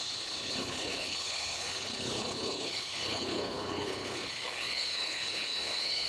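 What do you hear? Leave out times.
Electric polisher with a foam pad running on a painted steel truck hood, buffing compound into the original paint.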